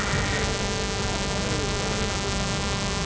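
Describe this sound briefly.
Steady electrical hum with a dense buzz of evenly spaced overtones.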